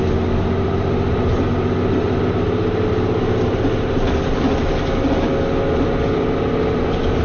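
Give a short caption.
Cummins Westport ISL G natural-gas engine of a Daimler Orion VII CNG transit bus running under way, its note shifting a few times as the bus speeds up and eases off. Scattered short knocks and rattles come through over the engine.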